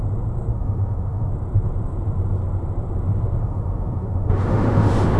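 Steady road noise of a moving car heard from inside the cabin: a low rumble of engine and tyres. About four and a half seconds in it turns brighter and hissier.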